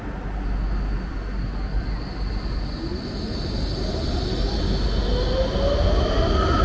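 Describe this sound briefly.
Electric tram pulling away from a stop: a low steady hum.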